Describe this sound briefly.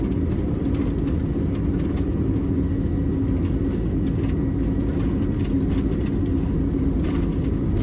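Steady drone inside an Airbus A320neo cabin: the CFM LEAP-1A turbofans and the airflow make a loud, even low rumble, with faint steady whining tones above it.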